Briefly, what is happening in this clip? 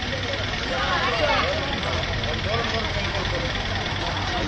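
Scattered voices of several people talking in the background over a steady low rumble of an idling bus engine.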